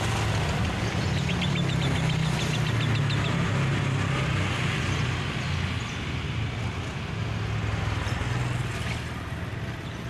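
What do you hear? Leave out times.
Caged female lovebird chirping in short trills.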